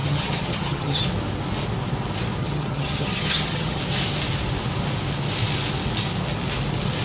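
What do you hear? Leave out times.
Beef steak sizzling on a steel teppanyaki griddle as it is cut into pieces with a knife and fork, the hiss swelling several times. A steady low hum runs underneath.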